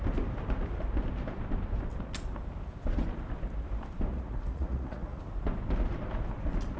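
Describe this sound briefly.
Close urban combat: a loud, continuous low rumble with irregular bangs and cracks of gunfire and explosions.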